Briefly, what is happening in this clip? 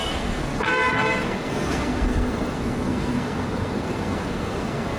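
Road traffic at a busy bus junction.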